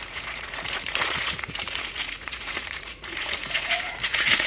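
Plastic wrapping crinkling as it is handled: a run of quick, irregular crackles that grows loudest near the end.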